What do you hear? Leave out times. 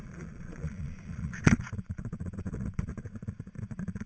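Skis running over snow, picked up by a GoPro mounted on the skier's knee.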